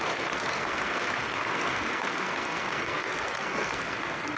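A large seated audience applauding. The clapping thins out toward the end to a few scattered claps.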